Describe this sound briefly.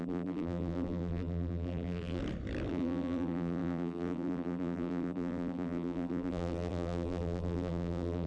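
A 450cc motocross bike's single-cylinder four-stroke engine, heard close-up from on board during a race. The revs rise and fall continuously as the rider opens and closes the throttle and shifts around the track.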